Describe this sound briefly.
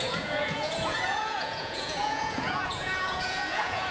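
Basketball game sounds in a gym: a basketball bouncing and crowd voices.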